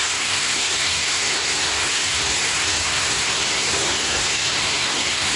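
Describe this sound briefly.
Steady hiss of many N scale Kato model trains running at once on their track.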